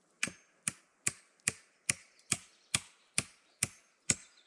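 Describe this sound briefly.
Axe chopping wood.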